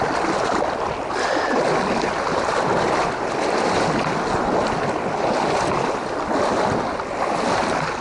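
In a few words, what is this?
wading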